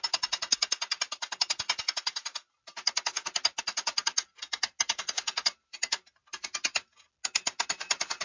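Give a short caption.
Hammer tapping rapidly on the bent edge of a pressed-steel Tonka toy truck cab held against a steel vise jaw, straightening the metal.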